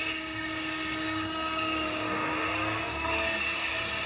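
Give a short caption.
Hydraulic excavator's diesel engine running under load, heard close up from the machine itself, with a steady hydraulic whine. The whine's pitch bends up and down as the boom swings a bucket of dirt over a dump truck, dumps it, and swings back.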